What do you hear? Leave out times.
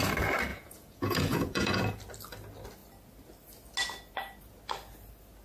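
Tableware handled at a meal.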